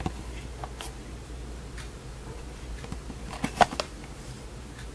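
Fingers handling and turning a cardboard toothpaste box: scattered light taps and scrapes, with a quick cluster of louder clicks about three and a half seconds in.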